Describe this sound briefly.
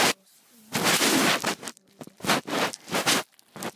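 Loud rustling and crinkling close to the microphone in irregular bursts, as things are handled and brushed against in a cramped, cluttered space.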